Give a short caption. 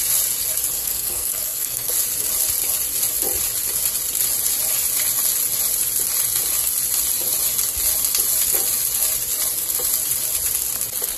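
Bean sprouts sizzling in a hot nonstick frying pan.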